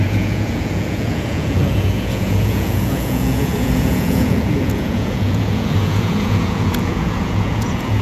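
A train running past: a steady rolling noise with a low hum underneath.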